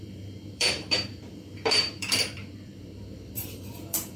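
A steel spoon clinking against a stainless steel mixer jar: about five or six sharp, separate clinks, each with a short metallic ring, the loudest about two seconds in.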